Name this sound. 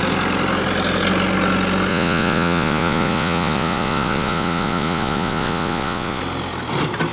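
backhoe loader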